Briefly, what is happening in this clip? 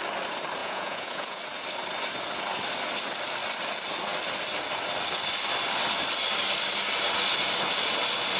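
Helicopter coming in over the sea and setting down on an offshore rig's helideck, its turbine engines whining high over a steady rush of rotor noise.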